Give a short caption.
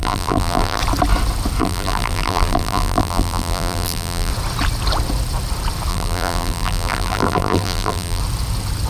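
Fishing kayak on the water while a fish is played on a jigging rod and reel.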